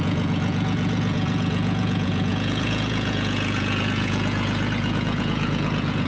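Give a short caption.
1925 Hispano-Suiza H6C's straight-six engine running at low revs, a steady idle-like note.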